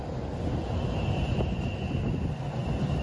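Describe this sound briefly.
MBTA Orange Line subway train rolling through the station with a steady rumble of wheels on rail.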